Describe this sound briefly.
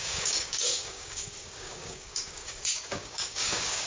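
A caver's rope-descent gear and suit on the rope: scattered metal clicks, clinks and scrapes, with rustling and a faint hiss, as she lowers herself down a narrow pit on a single rope.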